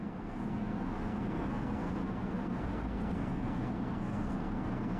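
Steady noise of a motor vehicle running close by, holding an even level.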